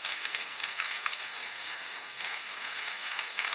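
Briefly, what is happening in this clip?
Spray paint hissing steadily as the fan's housing and knobs are coated, with a few brief breaks between passes.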